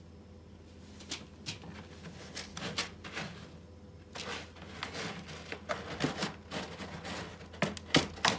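A cat scratching and digging in a plastic litter box of pellet litter: a run of irregular scrapes and rattles, coming faster and louder near the end.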